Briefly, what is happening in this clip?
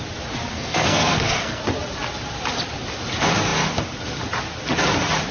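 Sole-cutting press in a slipper factory working.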